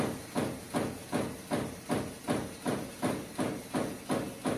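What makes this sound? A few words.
punch press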